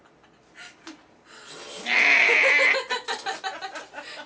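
Women laughing: a loud, high, drawn-out shriek of laughter about two seconds in, then quick pulsing laughter.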